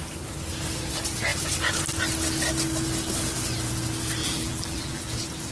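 English Golden Retriever puppies making faint small whimpers, with scattered light rustles and ticks and a faint steady hum underneath.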